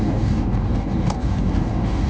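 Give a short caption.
Steady low hum inside a parked car's cabin, with a few faint clicks.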